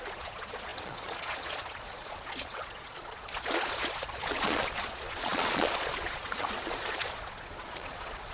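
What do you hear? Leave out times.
Ultrasonic dental scaler working along the teeth at the gumline with its water spray, while a suction tube draws off water and saliva. The result is a steady watery hiss that swells several times.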